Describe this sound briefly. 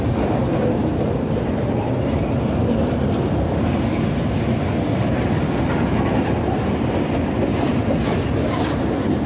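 Freight train wagons passing close by: steel wheels running steadily on the rails, with occasional clicks over the track.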